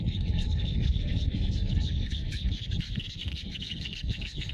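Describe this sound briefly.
A dense chorus of frogs calling from flooded rice paddies, a steady shrill pulsing with no pauses. A low rumble of wind on the microphone runs underneath.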